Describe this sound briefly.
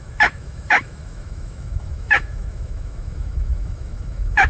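Hen-style yelps on a hand-worked turkey call.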